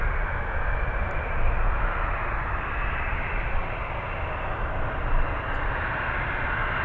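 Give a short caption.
Dassault Falcon 900EX's three Honeywell TFE731 turbofan engines spooling up for take-off.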